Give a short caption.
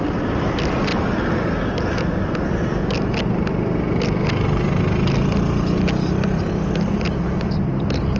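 Riding noise from a fat bike rolling on road.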